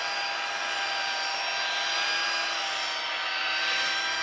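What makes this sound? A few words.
belt sander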